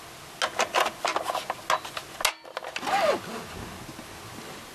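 Hard plastic blaster and stock parts clicking and knocking as they are handled and fitted together: a run of light clicks, one sharp snap near the middle, then a brief sliding scrape.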